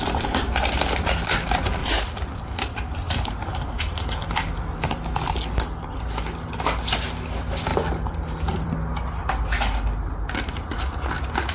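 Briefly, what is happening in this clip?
Cardboard packaging being opened and handled: an irregular run of sharp crackles, clicks and scrapes as the box is pried open and the plug is slid out in its cardboard insert.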